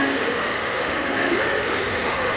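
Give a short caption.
Steady rushing hiss of a church-service recording played back through a phone's speaker.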